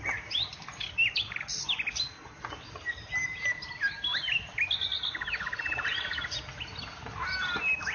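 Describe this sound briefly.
Small songbirds chirping and trilling in varied short notes and quick sweeps.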